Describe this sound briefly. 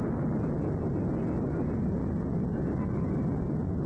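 Newsreel soundtrack of a nuclear test explosion.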